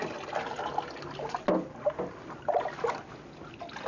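Water scooped up in a small bowl and poured over a puppy standing in a stainless steel sink, splashing and trickling, with a sharp knock about one and a half seconds in.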